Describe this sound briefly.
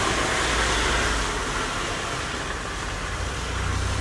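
Heavy rain falling steadily.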